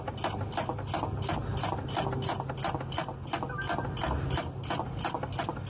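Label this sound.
ticking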